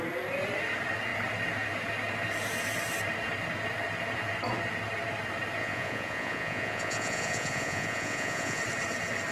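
Metal lathe facing off the end of a large rusty metal bar: the spindle's whine rises as it comes up to speed at the start, then the tool gives a steady scraping cut with a thin high ring. A single sharp click about halfway through.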